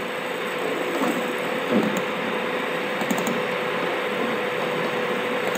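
Steady microphone hiss with a faint steady hum, broken by a few faint clicks about one and a half and three seconds in.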